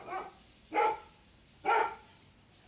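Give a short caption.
A dog barking.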